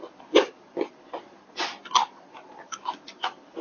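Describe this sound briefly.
Close-miked mouth sounds of chewing a spoonful of chocolate ice cream topped with chopped almonds: irregular wet clicks and smacks.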